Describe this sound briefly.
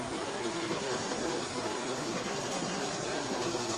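Honeybee colony humming steadily from an open top-bar hive as its combs are lifted out, a calm, even hum that the beekeeper calls purring. A faint fast ticking sits high above it.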